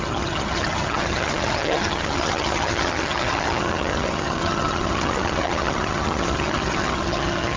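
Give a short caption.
Small outboard motor running steadily at low speed as the boat motors in, with wind buffeting the microphone.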